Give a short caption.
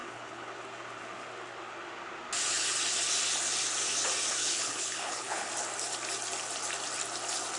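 A handheld shower head spraying water onto a wet cat's fur.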